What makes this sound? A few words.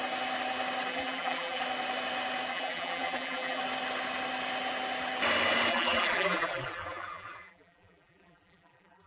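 electric motor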